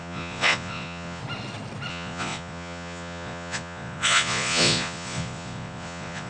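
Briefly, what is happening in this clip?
Scattered light clinks and knocks of metal camp cookware being handled, a steel mug and cup set down and picked up.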